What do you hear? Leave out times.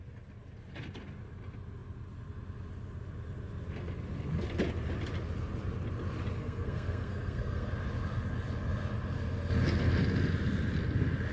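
A Bobcat skid-steer loader's diesel engine runs steadily as the machine pushes snow with a Boss snow-pusher blade.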